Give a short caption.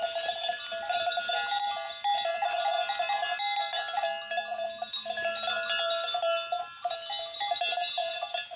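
Bells on a herd of goats clanking and jangling continuously and irregularly as the animals move and feed.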